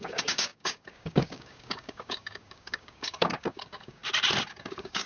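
Handling noise while a plywood bracket is fixed to a brick wall with a cordless drill-driver: an uneven run of clicks, knocks and scrapes, the sharpest knock about one and a half seconds in, and a short noisier burst about four and a half seconds in.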